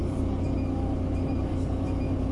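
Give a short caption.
On-board sound of a Mitsubishi Fuso Aero Midi MK bus's 6M61 inline-six diesel.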